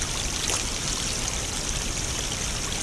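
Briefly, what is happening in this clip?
Water running steadily through a breached beaver dam, a constant rushing trickle with a thin high tone over it in places.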